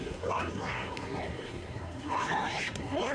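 Water splashing in a swimming pool, with young children's high-pitched voices calling out in rising and falling tones, loudest near the end.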